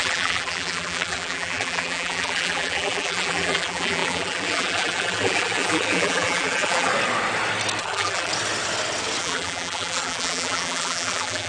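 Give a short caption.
Model railroad train running along the track: a steady rolling rattle of small wheels on rail, with a low motor hum and scattered clicks.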